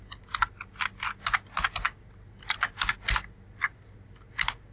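Computer keyboard being typed on: a run of short, uneven keystroke clicks, the last about four and a half seconds in.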